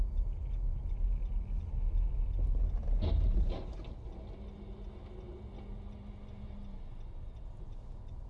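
Dashcam recording of a car's cabin while driving on a slushy winter road: low engine and road rumble, with a loud thump about three seconds in, after which the noise drops to a quieter steady hum.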